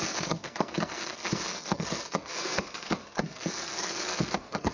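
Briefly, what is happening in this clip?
Aerial fireworks going off in a continuous finale: many bursts overlapping one another with crackling, without a break.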